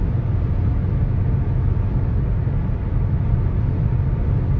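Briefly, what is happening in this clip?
Steady road noise inside a car cruising on a highway: a constant low rumble of tyres and engine, with no change in pace.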